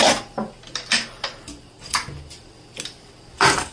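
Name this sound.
sewing machine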